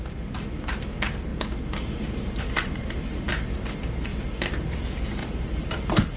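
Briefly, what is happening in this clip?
Tarot cards being shuffled and laid down on a table: a run of light card clicks and taps.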